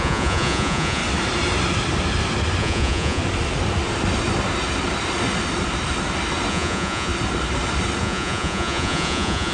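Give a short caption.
Electric-hauled container freight train passing close by on the station track.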